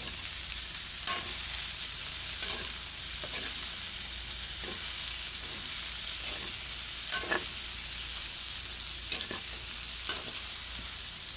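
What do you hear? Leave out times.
Cabbage, tomato, onion and sliced hotdog sizzling steadily in a hot wok as they are stir-fried, with a dozen or so sharp knocks and scrapes of the spatula against the pan.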